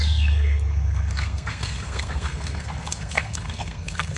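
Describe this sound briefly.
Dogs swimming and wading in a shallow creek.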